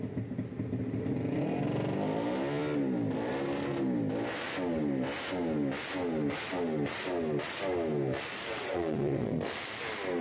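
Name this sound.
motorcycle engine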